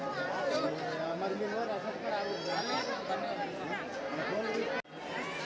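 A crowd of people talking over one another: a dense babble of many voices. It breaks off for an instant near the end, then carries on.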